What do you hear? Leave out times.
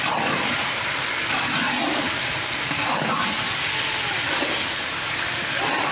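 Prawns sizzling in hot oil in a large metal wok, with a steady frying hiss.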